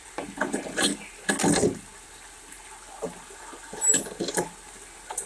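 Red squirrel scrabbling and knocking about on a wooden feeder tray and railing, claws on wood and seed husks rustling, in a few short bursts, the loudest about one and a half seconds in.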